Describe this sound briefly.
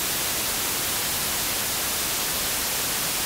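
Loud, steady static hiss like white noise, brightest in the treble, with no change from start to finish and no other sound over it.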